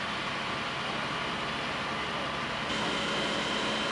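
Steady drone of fire-service vehicle engines and pumps running. About three seconds in, the sound shifts and a faint, steady high whine joins it.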